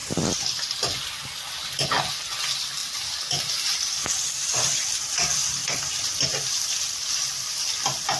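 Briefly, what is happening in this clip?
Sliced onions with cinnamon sticks and cardamom sizzling in hot oil and ghee in a nonstick wok. A metal ladle stirs them, scraping and tapping against the pan at irregular intervals.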